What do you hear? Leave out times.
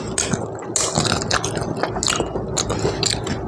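Close-miked chewing of rice and mutton curry, with frequent wet mouth smacks and lip clicks.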